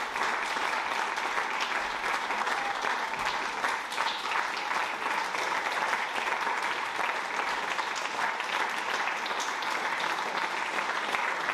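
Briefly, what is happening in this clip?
Audience and performers applauding in a hall: sustained, steady clapping by many people.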